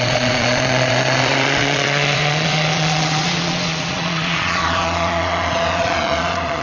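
Engine and propeller of a Big Stick 60 RC model airplane running at full throttle on its takeoff roll and climb-out. The pitch holds steady at first, then falls from about four seconds in as the plane climbs away.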